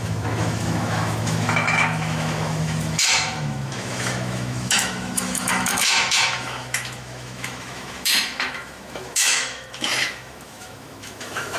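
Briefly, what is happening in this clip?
Metal knocks and clicks as a socket forces push-on retaining clips down over the heads of carriage bolts.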